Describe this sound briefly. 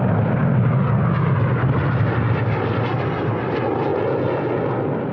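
Jet engines of Red Arrows BAE Hawk trainers flying past.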